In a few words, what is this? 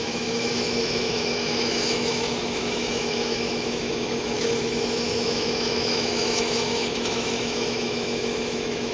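wood lathe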